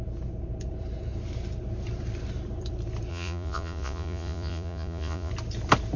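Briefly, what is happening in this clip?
A car's engine running, heard from inside the cabin as a steady low rumble, with a few light clicks over it.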